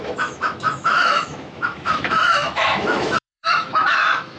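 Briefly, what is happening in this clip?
Chickens calling.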